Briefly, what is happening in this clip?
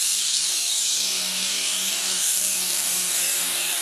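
Diesel engine of an International Harvester pulling tractor running flat out under heavy load as it drags a weight-transfer sled, a steady engine note under a loud hiss.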